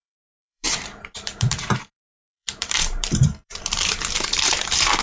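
A foil baseball card pack wrapper crinkling and tearing open, mixed with cards being handled, in three short rustling spells starting about half a second in.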